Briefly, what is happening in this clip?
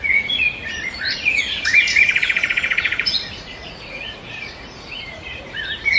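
Birds chirping and singing.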